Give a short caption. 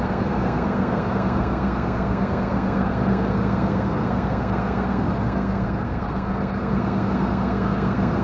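Two-seat Spitfire's V12 piston engine and airflow heard from inside the cockpit in flight: a loud, steady drone with a strong low hum.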